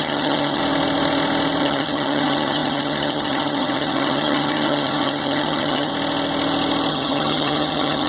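John Deere tractor engine idling steadily.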